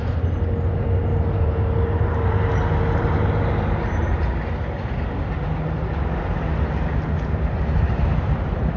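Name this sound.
semi truck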